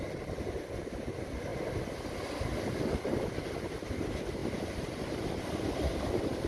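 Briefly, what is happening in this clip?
Surf breaking and washing up a sandy beach: a steady low rushing noise that swells and eases.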